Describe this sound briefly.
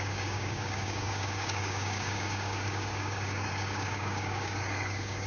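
Truck-mounted borewell drilling rig's engine running loud and steady with a deep hum.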